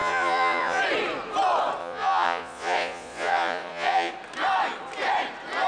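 Crowd of spectators shouting together: one long held cry, then short shouts in a steady rhythm, about three every two seconds.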